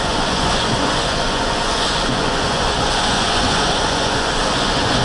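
Steady road noise heard from inside a truck's cab while driving on a rain-soaked highway: tyres hissing on the wet pavement under a low rumble of engine and wind.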